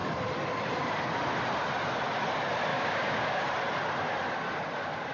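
Electric passenger train running past on the rails: a steady rush of wheel and track noise that swells as it goes by and eases off toward the end.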